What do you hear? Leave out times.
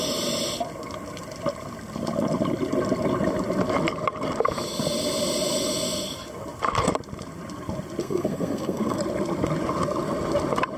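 A scuba diver's regulator breathing underwater.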